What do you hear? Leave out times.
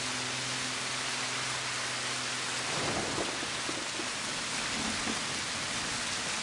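Heavy rain falling steadily, a dense even hiss of drops on ground and surfaces.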